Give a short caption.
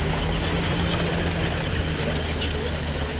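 Heavy earthmoving machine's diesel engine running steadily, with mechanical clatter.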